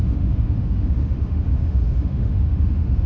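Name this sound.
car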